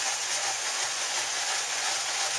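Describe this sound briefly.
Portable boring bar's drive running steadily while a York snap ring grooving tool cuts a snap ring groove inside a bore: an even, hissing whir with no breaks.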